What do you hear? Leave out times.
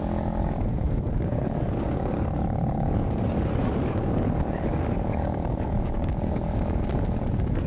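Cruiser motorcycle engine pulling away from a standstill.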